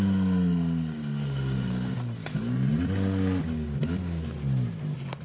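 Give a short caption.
Suzuki Swift's engine revving hard, its pitch rising and falling several times as the driver works the throttle.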